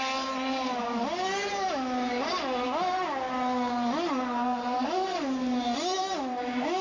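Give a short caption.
Radio-controlled model racing boat's small engine running at high revs, held steady on the straights, its pitch dipping and climbing again many times as the throttle is eased and reopened through the turns.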